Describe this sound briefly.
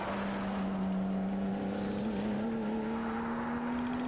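1992 Nissan Skyline GTS-t's turbocharged straight-six driven hard.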